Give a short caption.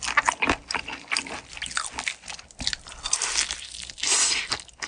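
Close-miked crunching and chewing of crispy fried chicken: repeated crisp bites into the coating with wet chewing between them, some bites much louder than the rest.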